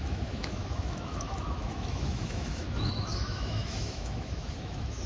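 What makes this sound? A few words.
forest ambience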